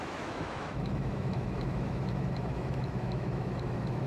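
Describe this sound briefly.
Convoy trucks passing on a motorway: engine and tyre noise swells and fades.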